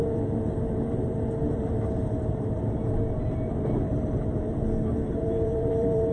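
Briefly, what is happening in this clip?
Road sweeper driving along the street, its engine and machinery running: a continuous low rumble under a steady whine.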